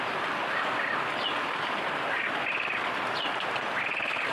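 Lakeside outdoor ambience: a steady background hiss with a few small chirps and two short, rapidly pulsing animal calls, one about halfway through and one near the end.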